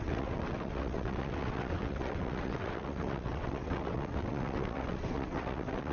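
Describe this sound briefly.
Wind buffeting the microphone over the steady rumble of a moving vehicle's engine and road noise. A thin, high whine comes and goes several times.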